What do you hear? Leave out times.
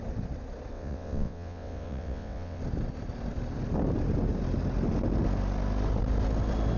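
BMW R 1250 GS Adventure's boxer-twin engine running while riding, with wind noise over the camera.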